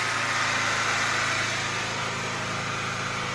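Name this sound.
engine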